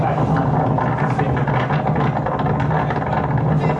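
Steady wind buffeting and rushing on a camera microphone in Antarctic expedition footage, heard through lecture-room speakers, with a low hum under it.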